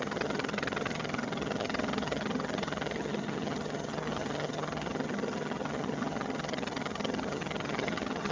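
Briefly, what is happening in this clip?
Heavy vehicle engine running steadily at a constant speed, loud and unbroken.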